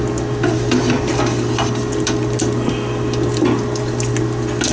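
A spoon stirring and sloshing pozole broth in a large stainless-steel stockpot, with irregular light clicks of the spoon against the pot, over a steady low hum.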